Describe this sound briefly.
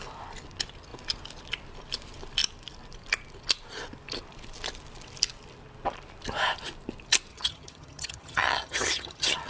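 Close-miked eating of braised octopus: biting and chewing, many short wet clicks and smacks from the mouth.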